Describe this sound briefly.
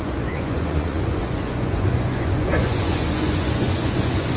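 A steady low rumbling noise.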